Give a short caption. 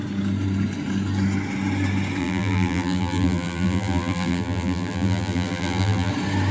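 Kubota DC-70 rice combine harvester's diesel engine running steadily under load while harvesting, a low even hum.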